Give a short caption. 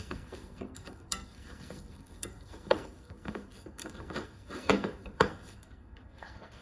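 Hands kneading raw minced beef in a ceramic bowl.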